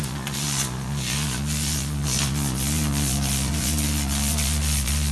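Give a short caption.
Cotton rag wiping an oil-and-varnish wood finish across a board: soft, irregular rubbing strokes over a steady low hum.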